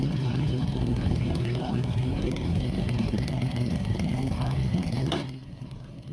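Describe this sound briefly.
An engine running steadily at constant speed, with faint voices underneath.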